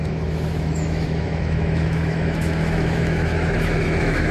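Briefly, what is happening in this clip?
A motor vehicle driving past on the road.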